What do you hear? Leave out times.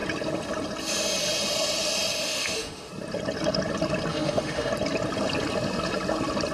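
Scuba regulator breathing underwater.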